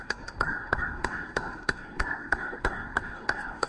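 Steady, even clicking, about three sharp clicks a second, each with a brief high ring.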